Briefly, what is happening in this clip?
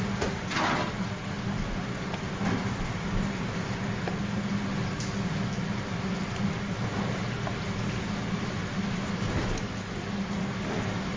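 Steady hissing noise over a low hum, with a few light clicks and scrapes of metal tongs turning sticky, sauce-coated fried chicken in a paper cup.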